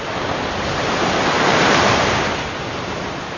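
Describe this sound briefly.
Sea waves breaking on a sandy beach and washing up the shore.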